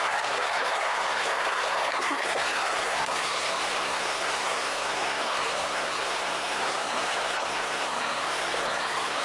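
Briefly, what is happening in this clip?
Shallow stream running over stones and pebbles, a steady rush of water with a few sharp clicks.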